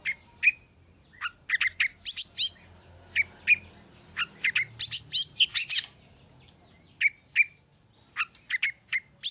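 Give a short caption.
Long-tailed shrike (cendet) singing in rapid runs of sharp, high chattering notes.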